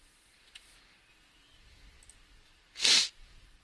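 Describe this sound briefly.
A few faint clicks from working a computer mouse and keyboard, over a low steady room hum.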